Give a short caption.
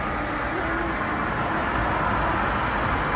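Steady road noise inside a car cabin while driving.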